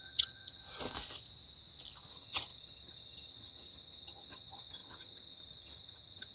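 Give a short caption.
A man eating spaghetti up close: chewing and slurping noodles.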